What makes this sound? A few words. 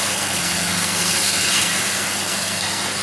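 frying food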